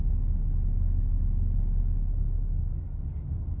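Steady low rumble of a moving car heard from inside the cabin: road and engine noise while driving on a highway. A voice begins just at the end.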